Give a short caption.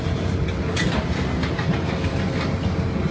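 Excavator-mounted hydraulic vibro ripper working into rock, over the excavator's steady engine and hydraulic drone. Clusters of sharp cracking and clattering come several times as rock breaks and shifts.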